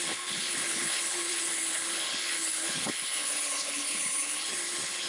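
Angle grinder with a sanding disc running steadily while sanding a pine board, the motor's whine wavering a little with the load over a steady abrasive hiss, with a few short knocks.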